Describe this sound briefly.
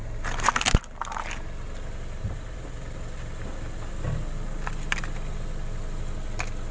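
Car tyre rolling over a plastic toy water truck, the plastic crackling and crunching as it cracks and breaks apart. The crunching comes in two bursts.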